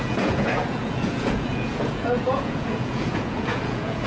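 Indoor shop background noise with faint, indistinct voices and a brief sharp click about half a second in.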